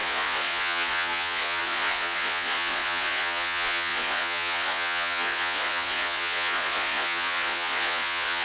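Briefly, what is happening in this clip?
Tiered fountain's water falling and splashing steadily into its round basin, an even rushing hiss.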